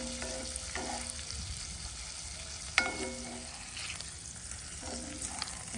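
Langoustines frying in bubbling butter and garlic in a cast-iron pan: a steady sizzle, with a wooden spatula knocking and scraping against the pan a few times, the sharpest knock about two and a half seconds in.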